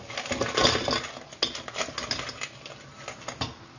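Shell-on crab pieces being tipped into a pan of cooked masala and stirred: a run of clattering clicks and knocks of shells and spoon against the pan, dying away near the end.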